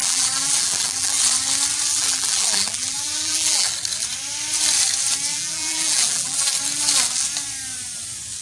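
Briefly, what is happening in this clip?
Cordless electric grass trimmer with a metal cutting blade running while being swept through grass.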